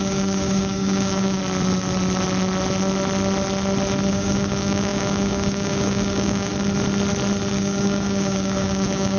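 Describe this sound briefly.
Twin 1000KV brushless electric motors spinning 10x6 propellers on a foam-board RC plane, heard from the camera on board.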